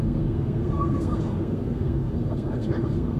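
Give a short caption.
Steady low rumble of a car's engine and tyres on a snow-packed road, heard from inside the cabin, with a man's voice from a radio talk broadcast going on underneath throughout.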